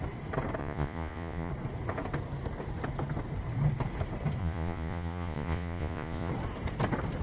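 Wooden roller coaster train rolling slowly along its track, a steady low rumble with scattered clicks and clacks from the wheels on the wooden rails, the clicks coming more often near the end.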